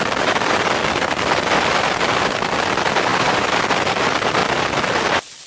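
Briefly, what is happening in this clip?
Loud, steady rush of airflow buffeting a camera mounted under the wing of a Piper Cherokee on landing approach.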